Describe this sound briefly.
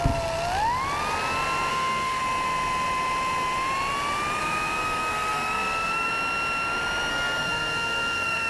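Electric drill with a 1/8-inch bit boring pilot holes in an RV screen door frame.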